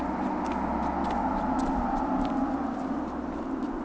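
Footsteps of boots on a concrete walkway, a sharp click roughly every half second, over a steady hiss of outdoor background noise.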